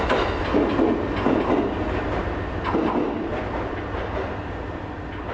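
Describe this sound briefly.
Electric train pulling away.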